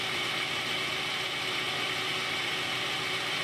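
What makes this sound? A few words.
metal lathe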